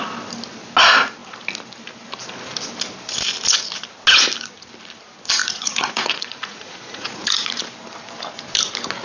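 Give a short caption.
Close-up biting and crunching of dry lumps of edible clay (calabash chalk), with chewing between the bites. Sharp, crisp cracks come at irregular intervals.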